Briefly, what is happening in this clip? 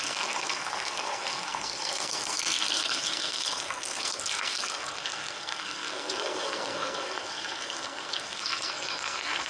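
Fuel pouring from a plastic jerry can through a flexible spout into a tractor's fuel tank: a steady trickling pour.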